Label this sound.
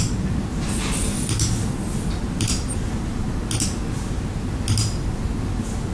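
computer mouse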